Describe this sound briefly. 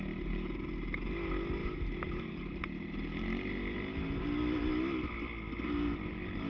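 Dirt bike engine running under load, its pitch rising and falling as the throttle opens and closes, with a scattering of sharp clicks and knocks over the rough trail.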